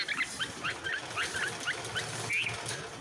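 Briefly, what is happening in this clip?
Bulbul nestlings begging as an adult feeds them at the nest.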